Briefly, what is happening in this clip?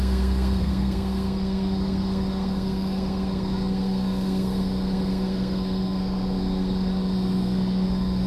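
Class 172 Turbostar diesel multiple unit heard from inside while running: the underfloor diesel engine drones steadily over a constant hum and the rumble of the train.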